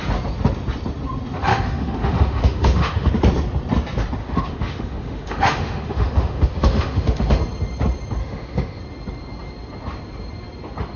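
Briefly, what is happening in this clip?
A Hiroden Green Mover Max low-floor articulated tram (car 5107) rolls slowly past on street-running track. Its wheels rumble and click over rail joints and special trackwork.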